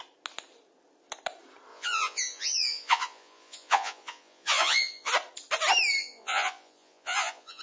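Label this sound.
parakeet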